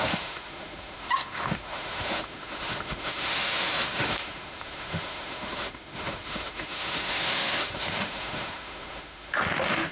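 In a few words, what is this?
sponge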